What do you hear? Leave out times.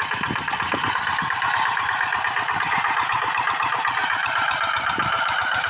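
Two-wheel hand tractor's single-cylinder diesel engine chugging steadily under load as it pulls a harrow through the soil. Its pitch drifts slowly up and down as it works.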